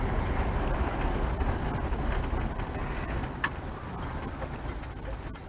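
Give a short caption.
Car road and engine rumble from inside the cabin, fading steadily as the car slows.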